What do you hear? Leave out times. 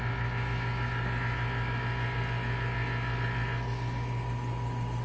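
Vacuum pump running steadily with a low hum, used to vacuum-test the freshly reamed TCC valve bore of a 4L60E valve body.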